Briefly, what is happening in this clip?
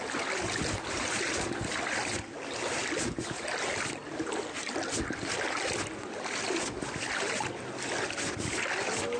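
Floodwater sloshing and splashing, with irregular knocks and wind buffeting the microphone.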